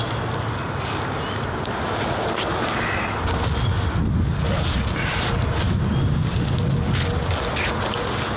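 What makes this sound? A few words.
wind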